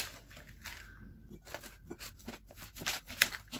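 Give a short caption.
Thin clear plastic tray crinkling and crackling as frozen cubes of ginger-garlic paste are pried out of it with a knife and by hand: a run of irregular small clicks and crackles.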